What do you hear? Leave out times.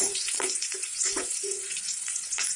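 Chopped onions, green chillies and garlic sizzling in hot oil in a pan while a spoon stirs them, with irregular sharp crackles and spoon scrapes against the pan.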